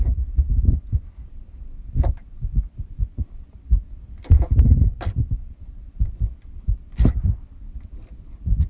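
Handling noise on a handheld mobile phone's microphone: irregular low thumps and rumbling, with a few sharp knocks scattered through.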